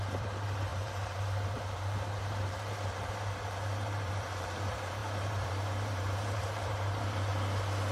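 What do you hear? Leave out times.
Allis-Chalmers Two-Ten tractor's six-cylinder diesel engine running steadily under load as it pulls a moldboard plow.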